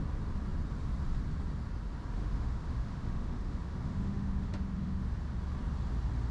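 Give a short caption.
Steady low drone of a heavy goods lorry's engine and tyres on a wet road, heard inside the cab while driving.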